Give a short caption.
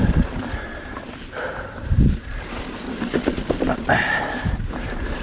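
Mountain bike riding over a dirt and rock trail.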